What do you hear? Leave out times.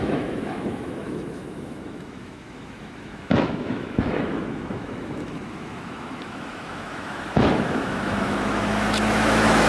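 Fireworks display.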